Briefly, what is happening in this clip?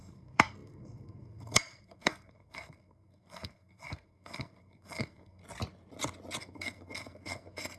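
Kitchen knife chopping cucumber on a wooden cutting board.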